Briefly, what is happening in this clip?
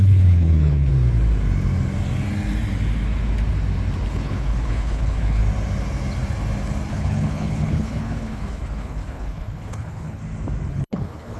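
Honda Civic Type R's turbocharged four-cylinder engine running under way with road noise.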